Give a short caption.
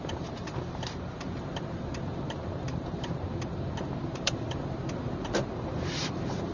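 Car driving through town, heard from inside the cabin: steady engine and road rumble.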